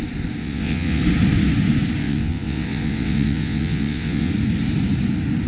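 Wind buffeting the microphone in a choppy low rumble, over the hiss of small waves breaking and washing up the beach. The surf hiss swells about one and a half seconds in.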